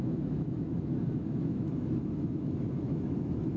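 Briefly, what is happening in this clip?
Cabin noise inside a Boeing 737-800 in flight: the steady, dense rumble of its CFM56-7B turbofan engines and the rushing airflow.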